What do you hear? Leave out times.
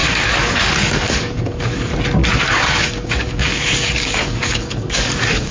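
Baking parchment being spread out and smoothed by hand on a wooden table.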